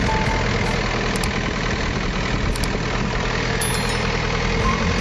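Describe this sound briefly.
Freshly overhauled Kirloskar 4R1040 four-cylinder turbocharged diesel engine in a JCB machine, running steadily at idle with its tappets just set.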